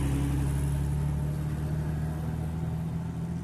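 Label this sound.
road traffic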